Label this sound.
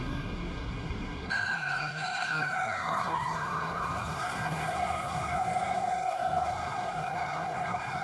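siren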